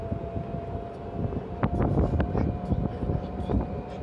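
A golf cart riding along a paved street: a low rumble of wind and road noise with a steady thin whine, and a few sharp knocks about two seconds in.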